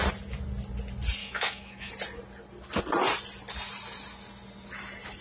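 Kitchen rummaging: scattered knocks and rustles as things are moved about while searching for a can of biscuit dough, the sharpest knock about three seconds in, over a faint steady hum.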